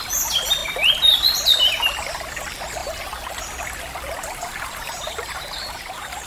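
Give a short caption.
Steady trickling of running water, like a small stream.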